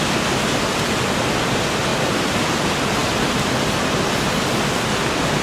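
Steady rush of water from Beaver Brook Falls, a waterfall on a small brook.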